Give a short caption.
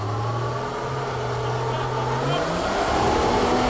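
1964 Unimog's turbo diesel engine labouring as it climbs a steep, muddy slope.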